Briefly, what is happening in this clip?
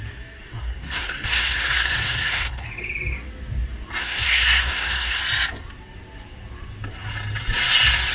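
Aerosol can of AC cleaner spraying foam through a thin tube onto a car's cabin air filter.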